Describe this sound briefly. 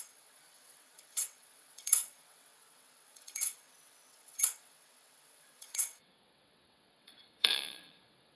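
Coins clinking one at a time against a brim-full glass of water as they are dropped in: about nine sharp, briefly ringing clinks at uneven intervals.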